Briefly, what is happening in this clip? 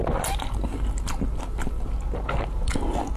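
Close-miked eating: chewing and wet mouth clicks, with several short, louder slurps of glass noodles and sauce.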